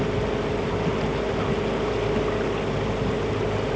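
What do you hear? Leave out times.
Small boat's outboard motor running at a steady cruising speed, a constant hum with water and wind noise from the moving hull.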